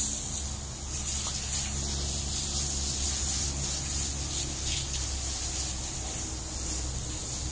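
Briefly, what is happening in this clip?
Garden hose spraying water in a fine mist onto a bed of calcined clay mulch, a steady hiss over a low rumble.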